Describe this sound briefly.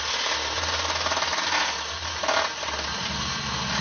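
Power cutting tool cutting through a car's steel exhaust pipe to take out the resonator.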